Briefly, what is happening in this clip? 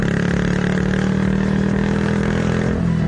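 Motorcycle engine running loud through a KKD slash-cut aftermarket muffler tuned for a deep, loud tone.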